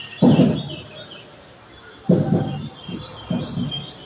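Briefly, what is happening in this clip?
Marker writing on a whiteboard: about five short knocks and scrapes as strokes are made on the board, with small birds chirping faintly in the background.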